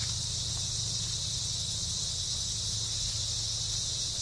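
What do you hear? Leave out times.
Steady, continuous high-pitched chorus of insects in the rainforest, with a low rumble underneath.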